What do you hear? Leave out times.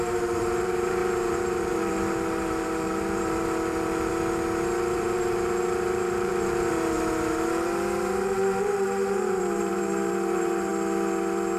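ZMR250 quadcopter's four brushless motors and propellers whining, heard from the onboard camera as several close tones.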